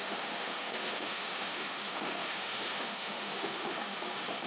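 Poppy-seed and coconut paste with pointed gourds sizzling in oil in a nonstick kadai, with a spatula stirring and scraping the pan now and then. The paste has begun to release its oil.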